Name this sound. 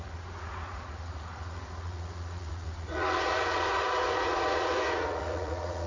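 train horn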